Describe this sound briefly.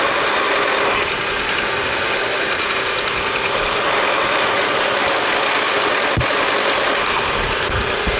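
Precision Matthews PM-727 milling machine with its spindle running steadily while the cutter is hand-fed down to counterbore a screw hole in a vise jaw blank.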